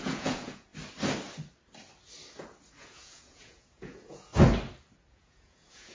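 Knocks and rustles of a coffee can being pushed into a canvas tool bag and the bag being handled, with one loud thump about three quarters of the way through.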